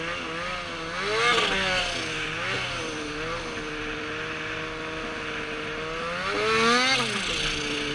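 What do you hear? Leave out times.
Aerocharger-turbocharged 2014 Ski-doo XM Freeride snowmobile's two-stroke twin, running at 10 psi boost, revving up and down repeatedly under throttle.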